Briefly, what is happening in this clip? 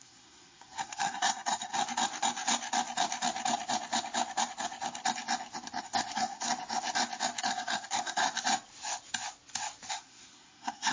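Scalpel blade scraping firmly stuck leather remnants and glue off the aluminium back of a Kodak Retina IIa camera in quick, repeated strokes.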